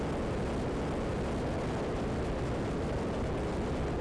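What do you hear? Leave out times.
Maxi-scooter riding at steady road speed: a constant rush of wind on the microphone mixed with engine and road noise, with no change in level.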